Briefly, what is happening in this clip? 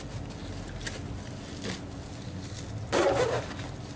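Plastic cling film rustling and crinkling as a stuffed chicken roll is wrapped and rolled tight in it.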